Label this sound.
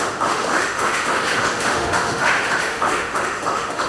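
audience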